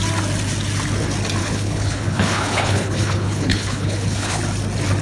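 Gloved hands kneading marinated pork chunks in a stainless-steel bowl, with wet squishing and a few faint slaps, over a steady low hum. The seasoning is being worked into the meat until the sugar and MSG dissolve.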